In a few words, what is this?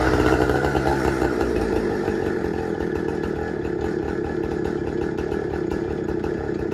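chainsaw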